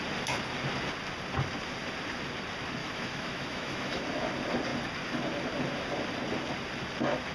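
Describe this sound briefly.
A few sharp clicks and taps of PVC pipe fittings being handled and pushed onto the shaft of a homemade roller, over a steady low hiss.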